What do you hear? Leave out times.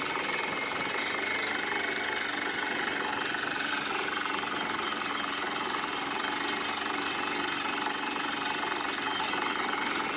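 Borewell drilling rig boring a well with an air-driven hammer bit: a loud, steady, rapid rattle of hammering over the rig's running engine and compressor, with dust and rock cuttings blown out of the hole.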